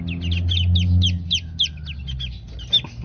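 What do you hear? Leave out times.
Newly hatched ducklings peeping.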